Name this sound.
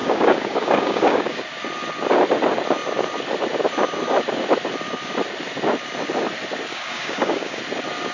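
wood chipper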